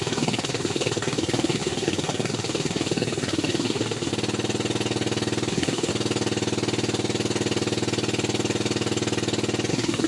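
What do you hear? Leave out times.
Inboard engine of a motorized bangka running steadily while the boat is under way: a constant low drone that does not change in pitch or loudness.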